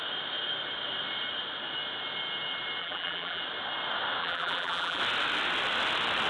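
Jet engine running at high power on a carrier flight deck: a steady jet rush with a high whine. About four seconds in it grows louder and fuller as a jet goes to launch power.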